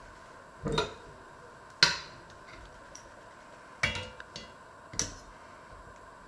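A metal cake server knocking against an enamelled pot and a china plate while a piece of cake is cut and lifted out: four sharp clinks spread over several seconds, the second the loudest, with a couple of lighter taps after the third.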